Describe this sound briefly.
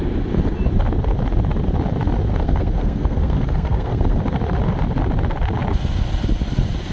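Wind buffeting the microphone of a moving motorbike, a dense, uneven low rumble with the engine running underneath.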